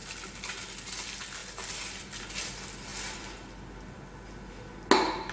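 Plastic food storage containers handled with light rustling, then two sharp plastic clacks about half a second apart near the end, as containers knock together or are set down.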